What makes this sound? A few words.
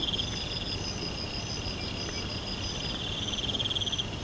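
cricket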